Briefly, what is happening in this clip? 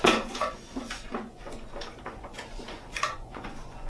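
Handling noises from working on a portable generator: knocks, clinks and rubbing of metal and plastic as its frame is gripped, its fuel cap is turned and a plastic fuel can is handled.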